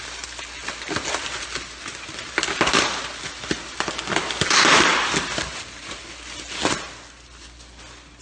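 Rustling and crinkling of packaging being handled, with scattered sharp clicks and a louder burst of rustling about five seconds in. It dies down near the end.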